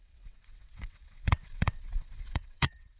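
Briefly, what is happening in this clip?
Norco Shore 2 full-suspension downhill mountain bike rolling down a dirt trail, under a low rumble of wind and ground noise on the chest-mounted camera.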